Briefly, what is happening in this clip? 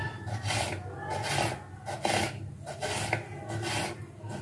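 Kitchen knife slicing raw potato into thin sticks on a wooden chopping board.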